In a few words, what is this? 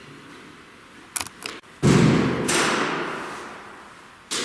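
thud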